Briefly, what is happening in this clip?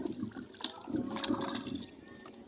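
Sea water splashing and sloshing in several short bursts as a freshly gutted needlefish is rinsed by hand.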